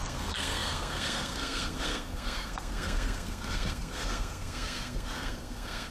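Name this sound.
footsteps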